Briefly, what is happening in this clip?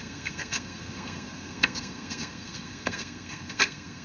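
A low hiss with faint, sharp clicks at irregular intervals, about eight in all.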